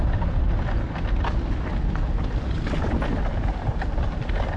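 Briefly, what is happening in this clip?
Riding noise from a bicycle on cold, snowy pavement. There is a steady low rumble, like wind on the microphone, with constant small clicks and rattles from the tyres and bike.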